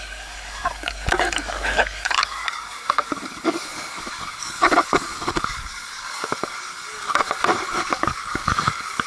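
Underwater clicks, knocks and bubbling from a diver working in a flooded pump sump. They come in clusters every two to three seconds over a faint steady hum.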